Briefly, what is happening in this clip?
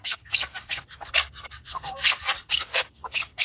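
Chukar partridge calling.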